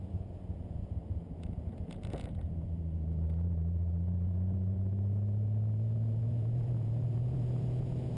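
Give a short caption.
Car engine pulling hard.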